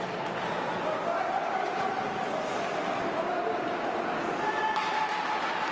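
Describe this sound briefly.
Ice hockey game in a rink.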